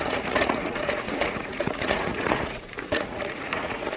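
Mountain bike moving over a rough trail: a steady crunching noise with scattered clicks and knocks.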